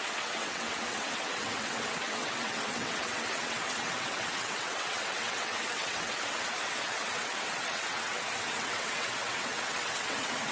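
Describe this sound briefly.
Steady rain falling on dense foliage, an even hiss of drops on leaves.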